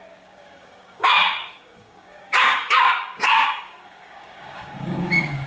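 Sealyham terrier barking sharply four times in quick succession, followed near the end by a low growl.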